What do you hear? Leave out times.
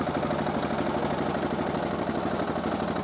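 Small old diesel tractor engine of the 20 hp class running hard under load while dragging a pulling sled, with an even, rapid firing beat.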